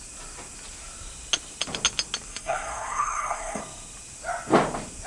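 A back-door handle rattled in a quick run of six or seven sharp metallic clicks about one and a half seconds in: someone on the other side trying to open the door to escape. A louder thump follows about four and a half seconds in.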